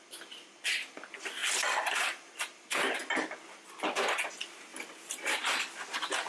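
Unpacking noise: white foam packing blocks scraping, rubbing and bumping as they are pulled off a diesel air heater's metal casing, with the cardboard box handled, in a string of short irregular scrapes and knocks.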